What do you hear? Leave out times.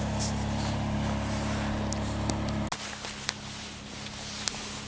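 A motor drones steadily.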